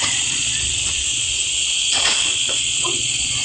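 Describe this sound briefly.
Steady high-pitched chorus of insects.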